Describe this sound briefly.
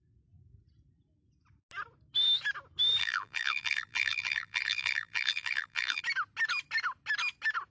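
Grey francolin calling.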